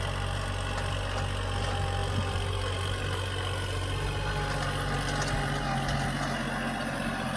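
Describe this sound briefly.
Kubota L4018 tractor's diesel engine running steadily under load while pulling a disc plow through dry soil, growing louder as it comes closer.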